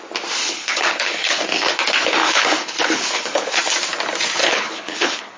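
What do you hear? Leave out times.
Wrapping paper rustling and rubbing as hands fold it around a box and smooth it flat, in irregular strokes.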